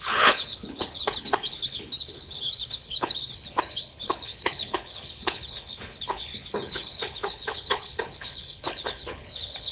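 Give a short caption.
A brood of baby chicks peeping continuously, high and rapid, while a mother hen clucks softly now and then as they feed.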